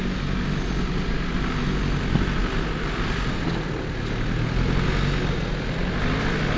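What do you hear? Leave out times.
Engines of several Nissan Patrol off-road SUVs running steadily as the vehicles drive in convoy over boggy ground.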